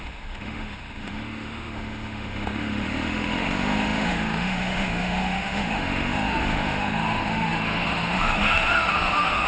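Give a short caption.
BMW F800GS parallel-twin engine running under changing throttle on a dirt road climb.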